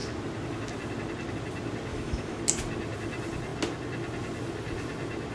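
Steady low room hum, with three faint clicks from a USB cable plug being handled against the plastic laptop case.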